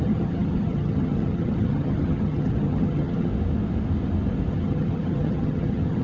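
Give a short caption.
Cabin noise of an Airbus A320-200 on final approach, heard from inside next to the wing: a steady rush of engines and airflow with a low hum and a fainter, higher steady tone.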